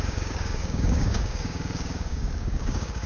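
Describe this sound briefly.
Trials motorcycle engine running on a rocky forest track.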